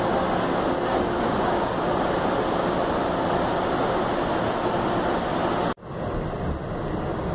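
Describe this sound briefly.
Running noise of a new metro train heard from inside the passenger car: a steady rush and rumble of wheels and running gear.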